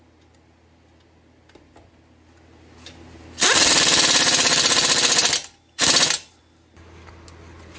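ACDelco pneumatic impact wrench hammering as it runs a brake caliper bolt tight: one burst of about two seconds, then a short second burst.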